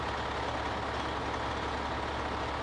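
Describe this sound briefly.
Heavy fire-apparatus engine running steadily at a working fire, a loud continuous drone.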